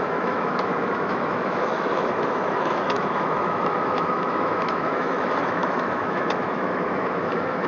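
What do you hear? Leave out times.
O-gauge model freight train of double-stack container cars rolling past on the track: a steady running rumble with faint scattered clicks of wheels over rail joints.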